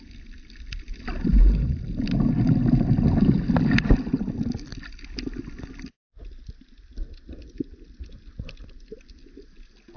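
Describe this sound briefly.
Muffled underwater water noise picked up by a submerged camera.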